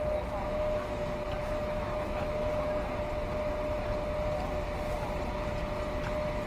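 A motor running steadily: a low drone with one constant whining tone that holds its pitch, and a single short click just after the start.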